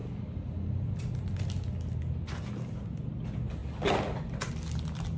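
Plastic wrapping on a boxed mechanical keyboard rustling as it is handled, with one sharp knock about three and a half seconds in as the wrapped keyboard is set down on a wooden desk. A steady low hum runs underneath.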